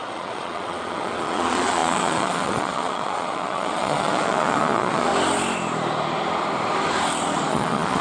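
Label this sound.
jet engine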